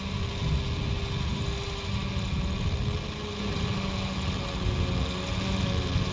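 Electric rotary hammer drill boring into a masonry block, running steadily with a constant motor hum and rapid hammering as the bit advances.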